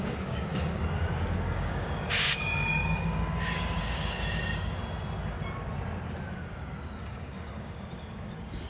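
Freight train cars rolling past with a steady low rumble and high-pitched wheel squeal that slides slowly up and down in pitch. There is a sharp clank about two seconds in and a louder, shriller squeal a second later, then the sound gradually fades.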